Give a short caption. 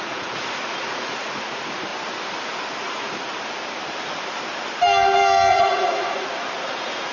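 Heavy rain pouring steadily onto the station tracks and roofs.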